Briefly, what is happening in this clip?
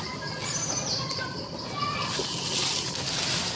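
Forest ambience: birds giving short chirps, over a steady high insect drone, with a few louder swells of hiss.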